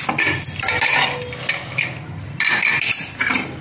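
Metal clatter and scraping as a pressure cooker lid is twisted loose and lifted off: a run of irregular clinks and knocks against the pot's rim.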